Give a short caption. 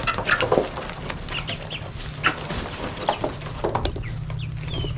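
Young Australorp and Rhode Island Red chickens peeping and clucking in short, high, scattered chirps, several gliding downward, over a steady low hum.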